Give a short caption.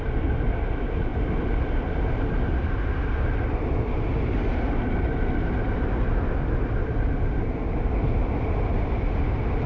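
Loud, steady wind rush and road rumble from an e-bike coasting down a steep hill.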